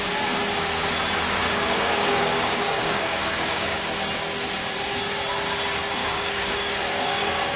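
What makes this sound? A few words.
RC helicopter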